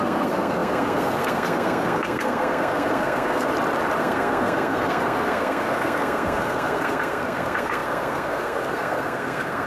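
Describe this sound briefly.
Miniature ride-on locomotive pulling passenger cars along the rails.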